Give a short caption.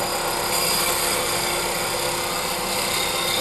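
Turning gouge cutting a spinning wooden mallet blank on a lathe, a steady scraping hiss of shavings as the cylinder is brought down to about 3 inches.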